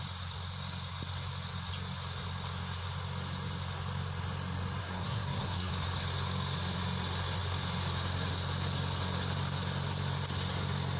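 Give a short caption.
Kubota MU5501 tractor's four-cylinder diesel engine running under load, driving a rotary tiller that churns the soil.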